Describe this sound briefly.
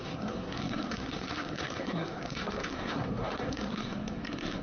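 Plastic candy-bar wrapper crinkling as a chocolate bar is unwrapped by hand.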